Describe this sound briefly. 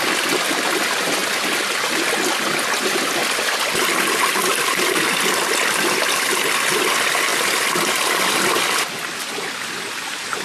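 Water in a shallow forest stream.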